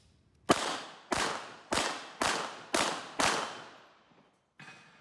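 Handgun shots: six in quick succession about half a second apart, each with a short echoing tail, then a fainter bang near the end.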